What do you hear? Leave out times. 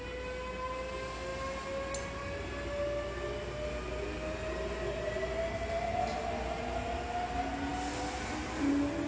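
Toei 6300 series subway train heard from on board: its electric traction motors whine with a cluster of tones that rise slowly in pitch over the wheel-and-track rumble as the train gathers speed.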